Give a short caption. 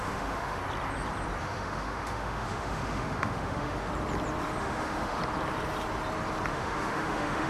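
Steady outdoor noise, like road traffic, with a few small clicks.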